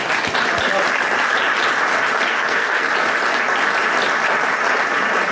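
A small audience and the players clapping: steady applause, with separate hand claps standing out at the start.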